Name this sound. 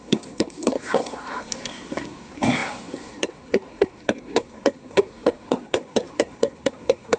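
hammer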